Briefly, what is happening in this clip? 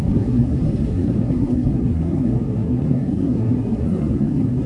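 Cabin noise of an Airbus A320's CFM56 turbofan engines heard from a seat by the wing.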